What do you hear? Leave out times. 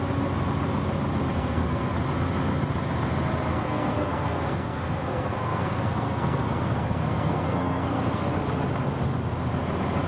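Komatsu PC800LC hydraulic excavator's diesel engine running steadily under working load as it swings and digs, with heavy diesel hum and hydraulic sound alongside the articulated dump truck it is loading.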